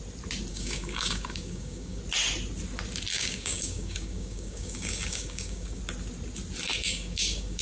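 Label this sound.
piping bag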